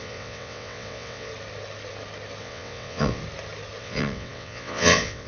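Thick, reduced blueberry filling simmering in a stainless steel pot, with a steady low hum underneath. A silicone spatula stirs and scrapes against the pot in three short strokes: about three seconds in, a second later, and near the end.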